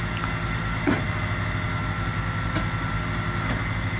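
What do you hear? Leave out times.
Boom truck's engine running steadily, powering the knuckle-boom crane, with a few sharp knocks.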